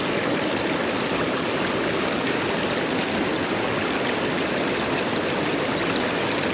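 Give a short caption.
Fast-flowing river water rushing steadily.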